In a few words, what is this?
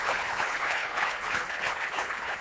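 crowd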